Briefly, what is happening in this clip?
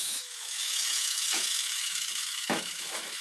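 Handheld electric circular saw cutting wooden boards, one cut after another with short changes between them.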